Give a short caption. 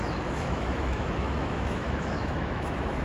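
Steady outdoor urban ambience: a continuous rumble of road traffic with a deep low drone, and a few faint short high chirps.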